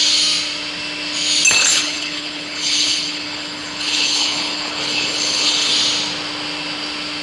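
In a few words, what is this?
hammer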